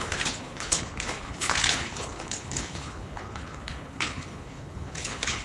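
Footsteps crunching and scuffing on a gritty, rubble-strewn stone floor: a dozen or so irregular short crunches and taps.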